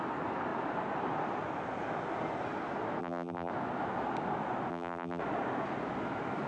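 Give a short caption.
Steady rushing noise of moving vehicles that swells and eases several times.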